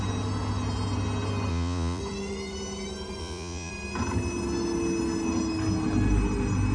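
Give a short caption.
A Samsung front-loading washing machine winds down from a 1400 rpm spin with the drum balanced. The motor's whine slowly falls in pitch as the drum coasts down, over a steady low hum.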